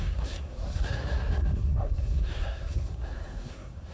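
Strong north wind buffeting the microphone in a steady low rumble, with faint sounds from cattle grazing close by.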